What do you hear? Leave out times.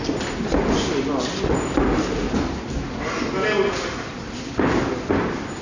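Punches and kicks landing and bare feet thudding on the canvas in an MMA cage fight: sharp, irregular smacks and thumps, several in quick succession at times. Shouting voices of corner men and spectators run beneath them.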